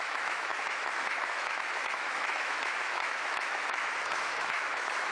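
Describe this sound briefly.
Audience applauding steadily, dense clapping right after award recipients are announced.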